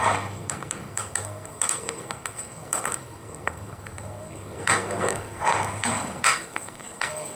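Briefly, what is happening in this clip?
Irregular small clicks, taps and scrapes of a screwdriver working the screws of a plastic hot glue gun housing as it is handled and turned in the hands.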